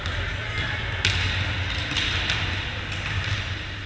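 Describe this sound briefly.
A volleyball being hit and bouncing on the wooden floor of a sports hall during play.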